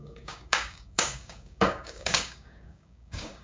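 Scissors snipping several times, short sharp clicks about half a second apart, cutting the tags off a sock.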